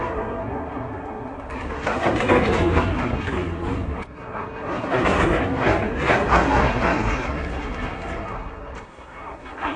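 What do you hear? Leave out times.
Slow-moving freight train's cars with slack running through the couplers: repeated clanks and bangs rippling along the cars over steady rumbling of wheels on rail, starting on the fading tail of a heavy bang.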